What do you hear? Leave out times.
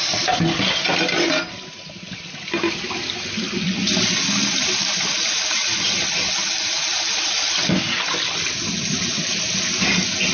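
Kitchen tap running steadily into a sink.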